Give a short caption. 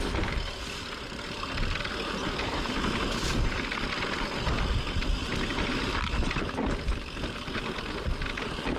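Mountain bike being ridden on a dirt trail: steady tyre and riding noise, with the bike knocking and rattling irregularly over bumps.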